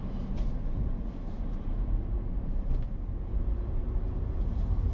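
Motor vehicle on the move, heard from on board: a steady low rumble of engine and road noise, with a few faint clicks.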